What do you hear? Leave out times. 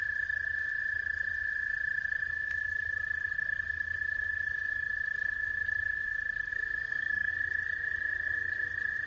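A chorus of pond frogs trilling.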